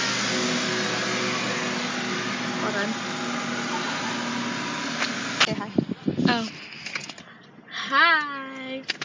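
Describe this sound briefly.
Steady outdoor car and street noise beside a parked car, with faint voices. After a sudden cut it drops to a quiet car cabin.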